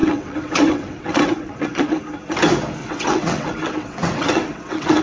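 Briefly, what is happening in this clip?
Flywheel-driven mechanical power press punching washers out of scrap steel compressor shells.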